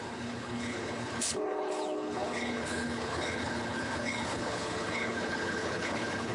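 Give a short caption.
Two CSX diesel freight locomotives passing slowly close by, engines running.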